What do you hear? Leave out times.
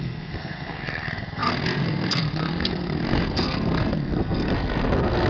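Off-road race motorcycle engine revving up and down as the bike approaches and passes close by.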